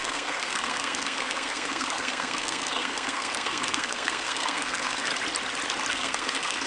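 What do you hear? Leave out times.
Running water flowing steadily in a continuous rushing, trickling wash.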